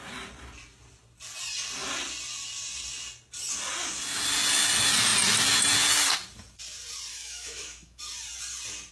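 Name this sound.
power tool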